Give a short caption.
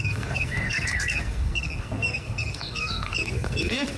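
Several birds chirping and calling in quick, repeated short notes.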